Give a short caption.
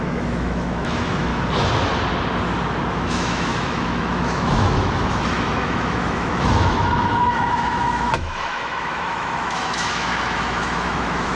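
Ice hockey game sounds in a rink: skate blades scraping and carving the ice and sticks and puck clacking over a steady rumble.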